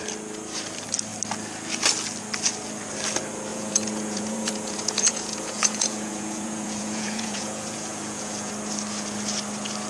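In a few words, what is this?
climbing gear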